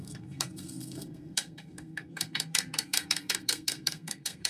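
Metal spoon clicking against a plate as yogurt chutney is stirred, the strokes quickening to about five clicks a second in the second half.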